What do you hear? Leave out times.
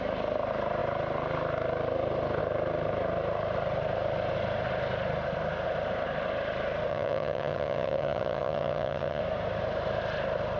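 Airbus Helicopters H145M hovering low.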